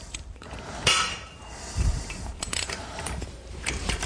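Metal clinks and tool scrapes as a nylock nut is tightened onto a steel spade bolt on a clay-target trap. There is a short rasping scrape about a second in and a dull thump about two seconds in.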